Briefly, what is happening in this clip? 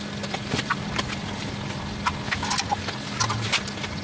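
Masking tape being peeled and pulled off a freshly painted motorcycle fuel tank: faint, irregular crackling and ripping, with a low steady hum underneath.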